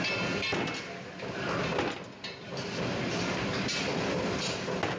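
Meat cleaver chopping raw chicken on a wooden chopping board: a few sharp, irregularly spaced chops over steady kitchen background noise.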